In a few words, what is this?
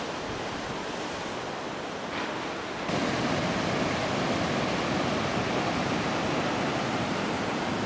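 rushing noise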